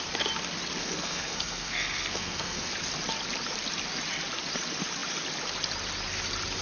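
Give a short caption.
Steady rush of flowing stream water, with a few faint clicks as a stainless steel vacuum flask's cup and stopper are unscrewed.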